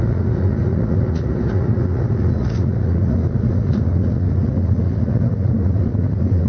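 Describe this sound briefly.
Train running along the line, heard from inside the locomotive cab: a steady rumble and low hum with scattered clicks from the wheels on the track.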